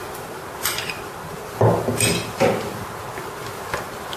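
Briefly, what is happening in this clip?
A metal spoon and a small glass cup knocking and clinking against a bowl as chopped cilantro is scraped into beaten egg and stirred in: a scattering of separate sharp knocks.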